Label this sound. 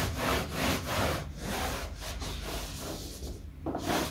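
rag rubbing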